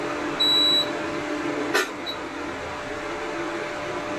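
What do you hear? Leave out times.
Prestige PIC 2.0 V2 induction cooktop running at its 1300 W setting, its cooling fan giving a steady hum.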